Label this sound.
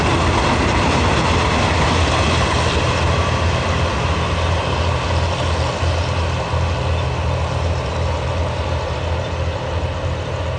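train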